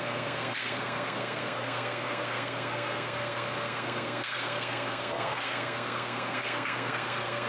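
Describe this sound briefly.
Clothes dryer running with a steady low hum, its drum tumbling a load of clothes.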